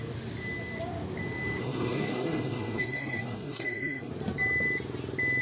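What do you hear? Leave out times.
Warning beeps of a minivan's power tailgate as it opens.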